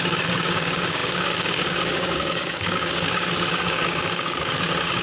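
Sewing machine running steadily, stitching a side seam through white petticoat cloth, with a slight dip in level about two and a half seconds in.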